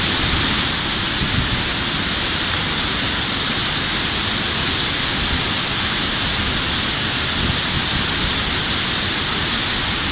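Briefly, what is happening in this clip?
Steady rush of a mountain stream pouring over a sloping concrete weir into white-water rapids: an even, unbroken hiss with a low rumble underneath.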